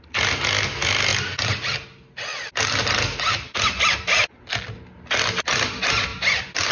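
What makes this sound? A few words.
impact driver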